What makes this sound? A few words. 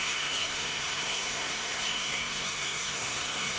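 motor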